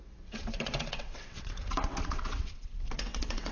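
A rapid series of light clicks and knocks from handling, thickest in the second half, over low dull thuds.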